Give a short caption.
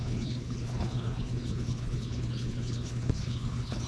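Small birds chirping over and over over a steady low hum.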